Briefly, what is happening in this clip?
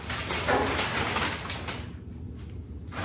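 Crumpled brown kraft packing paper rustling and crinkling in irregular bursts as it is pulled and pushed around inside a wooden shipping crate, along with thin aluminium sheet-metal skins being lifted and shifted.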